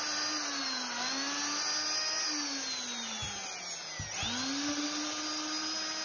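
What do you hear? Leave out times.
Endico electric plunge router running at high speed, its bit cutting grooves into wood.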